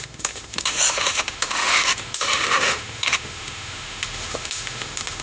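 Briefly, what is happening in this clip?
Cooking utensils and lids knocking and clinking against metal pans and a wok, in scattered sharp clicks.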